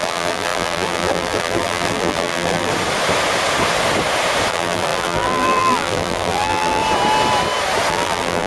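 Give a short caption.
Ocean surf breaking and washing onto a beach, with wind buffeting the microphone.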